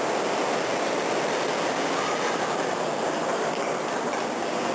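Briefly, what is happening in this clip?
Loud, steady din of a busy railway station concourse, with no clear rhythm or single sound standing out.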